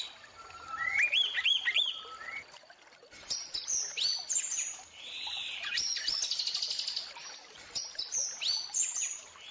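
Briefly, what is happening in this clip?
Small songbirds singing a fast, varied string of sharp chirps, trills and whistled notes, phrase after phrase with short gaps between; some runs drop in pitch and others sweep up.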